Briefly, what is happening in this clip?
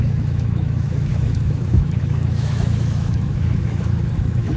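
Outboard motor running steadily at slow trolling speed, a low even hum.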